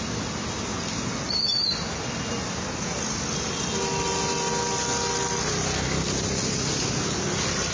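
Traffic on a flooded street, a steady wash of vehicle and water noise, with a vehicle horn held for about a second and a half around the middle. A brief high squeak comes about one and a half seconds in.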